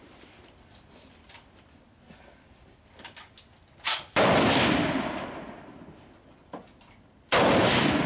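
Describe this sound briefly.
Rifle shots on a firing range.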